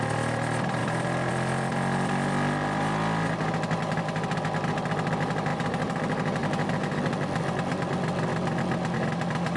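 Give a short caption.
Vespa PX scooter's single-cylinder two-stroke engine running on the move, its pitch rising and falling several times as it accelerates and slows.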